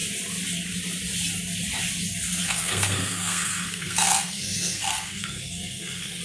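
A plastic toy car knocked and scraped on a tiled floor, a few short clicks and clatters, the loudest about four seconds in, over a steady background hiss and low hum.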